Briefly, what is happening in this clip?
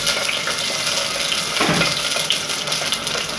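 Vadagam, small onions and garlic cloves frying in hot gingelly (sesame) oil, a steady sizzle with fine crackles as the pan is stirred.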